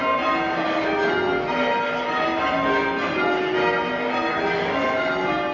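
A light ring of six church bells, tenor 7-3-11 cwt in B flat, being change rung. The bells strike one after another in quick, even succession, each ring overlapping the next.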